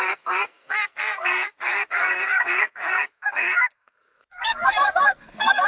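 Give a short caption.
A flock of snow geese calling: a dense chorus of rapid, high, arched honks.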